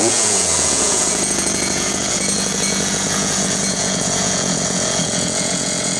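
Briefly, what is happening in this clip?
Homelite 340 Classic 54cc two-stroke chainsaw pull-started with the choke off.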